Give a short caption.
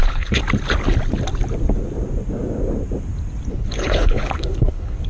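Hooked bass splashing and thrashing in shallow water as it is reeled to the bank, in irregular bursts.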